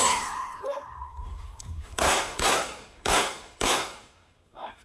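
Four pistol shots in quick succession, roughly half a second apart, fired as a handgun drill on an outdoor range. At the very start there is a sudden loud burst that leaves a steady tone ringing for about two seconds.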